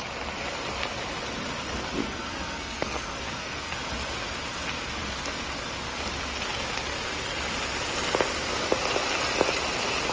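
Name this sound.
sizzling wok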